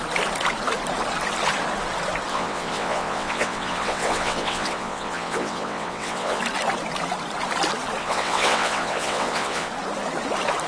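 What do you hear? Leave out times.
Steady running water: a continuous rush dotted with many small splashes and trickles.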